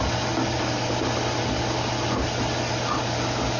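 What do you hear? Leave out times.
Knife tip working around the lid of a metal coconut cream can to open it without a can opener: a scattering of small metal clicks and taps.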